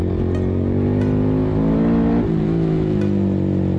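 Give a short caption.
Honda Monkey 125's single-cylinder four-stroke engine, breathing through a full Akrapovic exhaust, running under way.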